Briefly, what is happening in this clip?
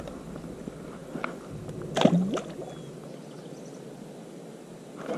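Small fishing boat on a pond with faint water movement and light knocks while a spinning rod is handled.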